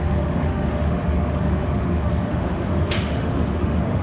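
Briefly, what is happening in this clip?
Steady low-pitched background noise of an indoor hall.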